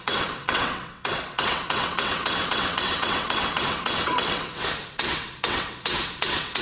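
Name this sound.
hammer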